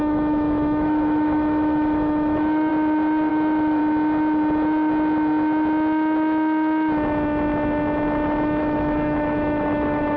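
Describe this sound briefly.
Electric motor and propeller of an FPV flying wing, heard from on board as a steady high whine. Its pitch steps with the throttle.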